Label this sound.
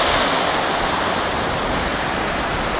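ocean waves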